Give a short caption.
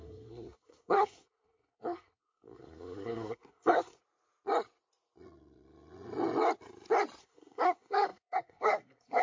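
Tibetan mastiffs barking in deep, aggressive bouts.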